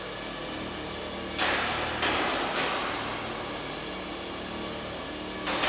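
Combat robot fight: sharp metal-on-metal impacts from a vertical spinner's spinning weapon hitting the opposing robot, each with a short ringing tail. Three hits come about half a second apart roughly one and a half seconds in, and a quick double hit comes near the end. A steady mechanical hum runs underneath.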